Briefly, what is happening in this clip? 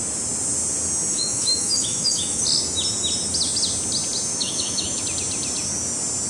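Insects buzzing in a steady high-pitched chorus that swells and fades.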